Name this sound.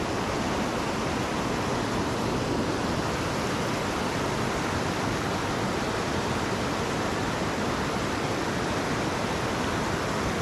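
river rapids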